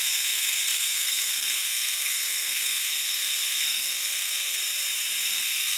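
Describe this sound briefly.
Zip line trolley pulleys running along the steel cable with a steady high hiss. A faint whine rises slowly in pitch as the rider speeds up.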